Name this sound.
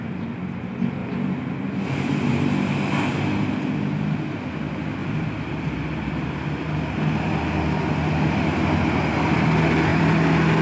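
bus engine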